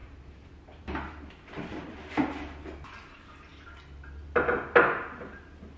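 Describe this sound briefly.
Kitchen handling sounds: a refrigerator's French doors opened and shut, things taken out with knocks and clinks, and water from a glass carafe poured into a glass. A series of separate knocks and rustles.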